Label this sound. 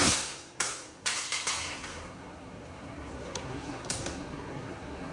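air rifle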